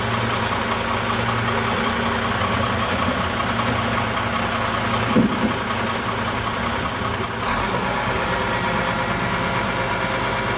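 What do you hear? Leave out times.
Dempster Recycle One recycling truck on a WhiteGMC Xpeditor chassis, its diesel engine idling steadily.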